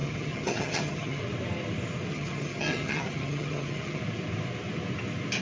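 Metal bowls and pans clinking as they are handled on a kitchen counter: two quick clinks about half a second in, two more about two and a half seconds in, and one near the end, over a steady low hum.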